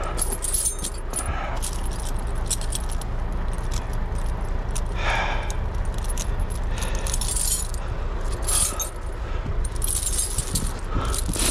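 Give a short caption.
Steel truck tire chains clinking and jingling as they are handled and spread out on snow, in many irregular bursts of metal-on-metal rattling, over a steady low rumble.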